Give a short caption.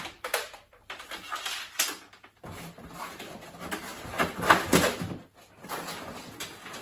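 Irregular rustling, clattering and knocks of hands handling parts and tools, in bursts of varying length with short pauses between them.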